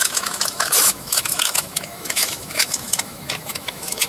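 Metal spoon clicking and scraping against an enamel bowl of flour while mixing: a run of light, irregular clicks.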